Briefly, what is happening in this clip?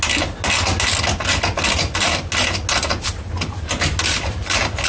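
Hand ratchet clicking in quick runs as a bolt on a vertical-door hinge bracket is turned, with a few short pauses between runs.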